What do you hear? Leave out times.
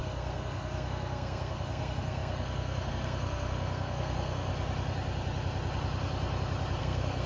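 Detroit DD15 inline-six diesel in a Freightliner Cascadia running steadily at a raised idle of about 1,260 rpm during a parked DPF regeneration: an even low drone with a faint steady whine above it.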